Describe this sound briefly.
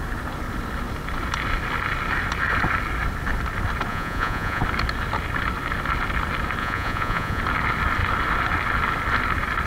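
Mountain bike rolling along a dirt and gravel track.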